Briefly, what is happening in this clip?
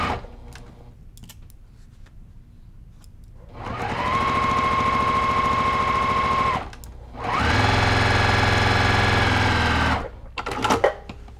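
Electric sewing machine stitching a seam through fabric and quilt batting.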